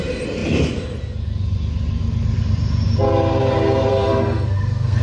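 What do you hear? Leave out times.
An approaching Norfolk Southern diesel locomotive: a steady low engine rumble.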